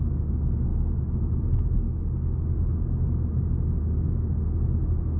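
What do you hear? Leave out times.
Cabin sound of a Volkswagen Golf with a 1.5 TSI four-cylinder petrol engine cruising: a steady engine hum under tyre and road rumble.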